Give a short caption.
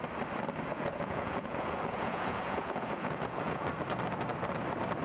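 Fireworks display: aerial shells bursting in a dense, unbroken run of bangs and rapid crackling.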